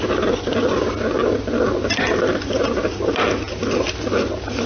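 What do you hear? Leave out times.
Hands handling a plastic draw ball and twisting it open to take out a paper slip, over a steady low rustling.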